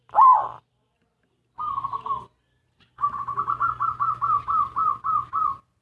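Zebra dove (perkutut) cooing: two loud rise-and-fall notes, a short rattling phrase, then a quick series of about a dozen rolling coos that stops about five and a half seconds in.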